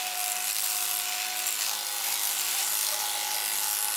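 Electric sheep-shearing clippers running steadily as they cut through a sheep's thick fleece, a constant buzz.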